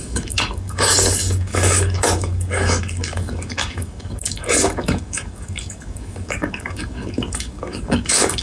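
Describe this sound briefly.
Close-miked mukbang chewing: a man chewing a mouthful of food, with wet mouth clicks and smacks at irregular intervals.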